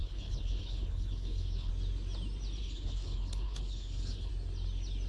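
Many birds twittering in rapid, repeated short falling chirps over a steady low rumble.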